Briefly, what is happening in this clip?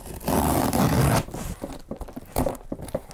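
Packing tape on a cardboard box being slit and pulled open, with scattered knocks and clicks from handling the box.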